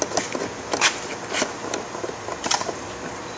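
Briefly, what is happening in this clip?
Scattered light metallic clicks and taps, some in short clusters, from a hand socket driver working on the fasteners holding a motorcycle's tail fairing as they are unscrewed and removed.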